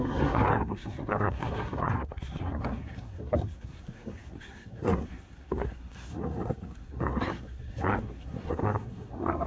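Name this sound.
breathing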